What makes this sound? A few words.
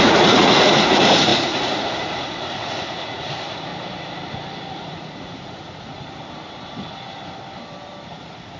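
passenger train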